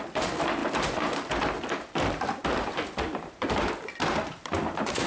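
A rapid, irregular run of thuds and knocks, about two a second, as something on a floor is struck over and over while being smashed up.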